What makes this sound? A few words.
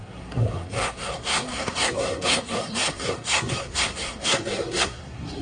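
hand saw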